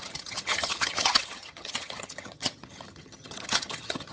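Plastic wrapper of a 2009 Upper Deck baseball card pack crinkling as it is torn open and the cards pulled out: a dense crinkle for the first second and a half, then lighter, scattered crinkles.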